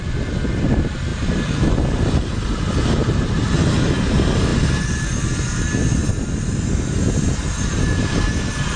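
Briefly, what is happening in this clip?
Nissan Safari 4WD's engine running steadily under load as the vehicle, bogged in mud, claws slowly forward through the mud hole.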